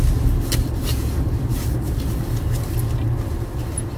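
Road noise inside a moving car: a steady low rumble from the engine and tyres, with a few light clicks.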